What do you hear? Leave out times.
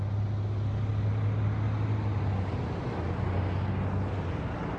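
Road traffic noise.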